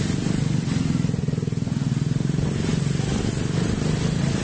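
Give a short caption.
Motor scooter engines running steadily in slow, dense motorbike traffic, a continuous low drone.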